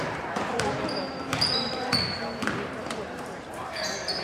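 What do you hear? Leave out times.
Basketball game in a large gym: the ball bouncing on the hardwood floor, short high sneaker squeaks, and voices of players and spectators ringing in the hall.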